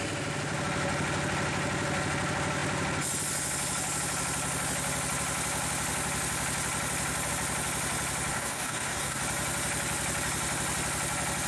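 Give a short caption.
Large log bandsaw running steadily as it saws lengthwise through a giant teak log.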